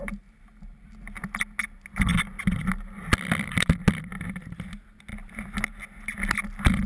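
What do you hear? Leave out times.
Knocks and rubbing from a camera on a pole being moved around, with gusts of wind on its microphone.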